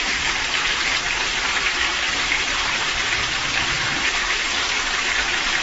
water well, Studenci, Maribor - high waters, breathing murmur
rain through summer and early autumn, everything swollen, as waters are high breathing of this concrete well is audible